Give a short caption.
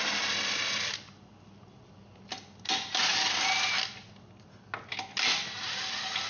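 Ryobi cordless 1/4-inch impact driver backing out bolts on a Briggs & Stratton generator engine. It runs in about seven short bursts.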